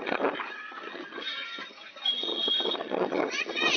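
Scattered voices of players and spectators across the field, with a short steady blast of a referee's whistle about two seconds in, lasting about half a second. High-pitched shouts follow near the end.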